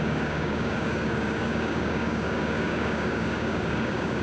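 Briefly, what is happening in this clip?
Robin 2120 light aircraft's piston engine and propeller droning steadily in cruise, heard inside the cockpit.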